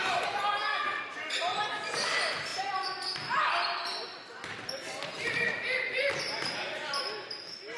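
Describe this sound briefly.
A basketball being dribbled on a hardwood gym floor amid shouting and chatter from players and spectators, echoing in a large gym.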